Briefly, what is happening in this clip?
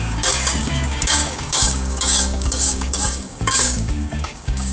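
Omelette sizzling in hot oil in a wok, with a metal spatula scraping and knocking against the wok as it is worked under the egg to flip it.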